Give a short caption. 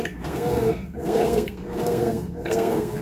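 Brastemp top-load washing machine agitating a full tub of water and clothes, the water sloshing and churning in rhythmic surges as the wash action swings back and forth.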